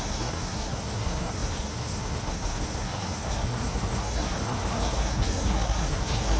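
City street ambience: a steady low traffic rumble that grows a little louder about five and a half seconds in, with small birds chirping briefly and repeatedly over it.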